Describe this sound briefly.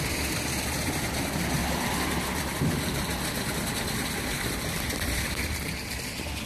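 Wind buffeting the phone's microphone outdoors.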